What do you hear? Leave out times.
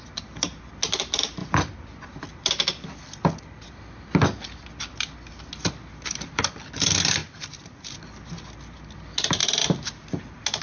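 Metal bar clamps clinking and clicking as they are slid into place and tightened on a small press holding a glued veneer panel. The clicks come in scattered clusters with quiet gaps between.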